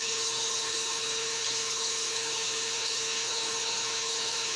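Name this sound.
gear train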